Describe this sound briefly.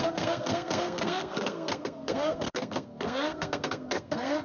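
A car engine held on a two-step launch limiter, its exhaust firing a rapid string of pops and bangs with flames.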